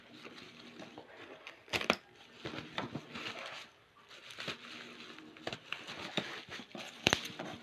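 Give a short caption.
Black plastic bubble wrap being handled and pulled off a cardboard box, giving irregular crinkling and crackling with many sharp clicks.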